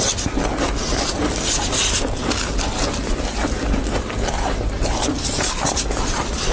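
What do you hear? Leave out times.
Freezer frost crunching in a dense, irregular crackle, both as it is chewed and as a plastic scoop scrapes it up from the freezer.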